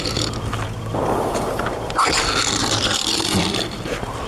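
Die-cast toy pickup truck's small wheels rolling and skidding across a flat board, a scraping hiss, with one sharp knock about two seconds in.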